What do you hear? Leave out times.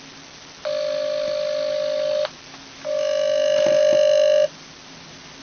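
Phone on speakerphone playing the ringing tone of an outgoing call.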